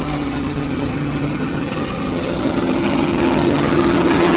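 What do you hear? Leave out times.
2012 BMW S1000RR's inline-four engine running hard on track.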